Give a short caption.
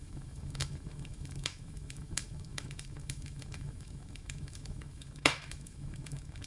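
Wood campfire crackling over a steady low rumble, with frequent small pops and three louder sharp snaps spread through.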